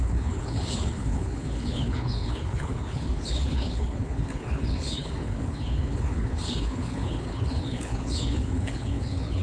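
Small birds chirping, short high calls repeated a few times a second, over a steady low rumble.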